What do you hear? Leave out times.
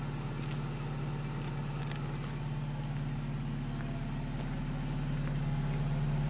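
BMW 316i E90's 1.6-litre four-cylinder petrol engine idling steadily through its modified exhaust, heard at the tailpipe shortly after a winter cold start, while still on the raised cold idle.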